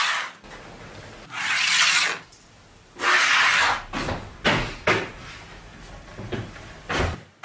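Three long rubbing strokes of a pencil and wooden straightedge on a wooden board during layout marking, each about a second long. They are followed by a run of short, light wooden knocks and taps.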